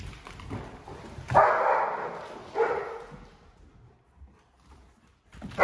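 German Shepherd dogs barking in play: loud barks about one and a half seconds in, again a second later and near the end. Claws scrabble on slick hardwood floor in between.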